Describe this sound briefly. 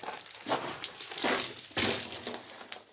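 Irregular crunching and scraping of loose crushed-rock gravel underfoot as someone moves into a narrow rock-cut tunnel.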